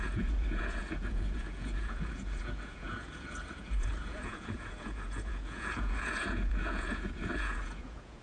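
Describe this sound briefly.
Windscreen wipers and washer running on a mud-caked windscreen: the wiper motor hums while the blades scrape and smear mud across the glass in uneven strokes.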